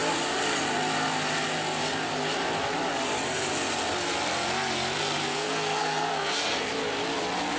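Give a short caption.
Dirt-track modified race car's V8 engine running at speed around the oval, its pitch rising and falling as it goes through the turns.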